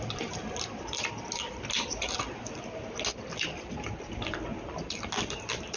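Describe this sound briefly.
Close-miked chewing of mouthfuls of rice and chicken liver curry eaten by hand.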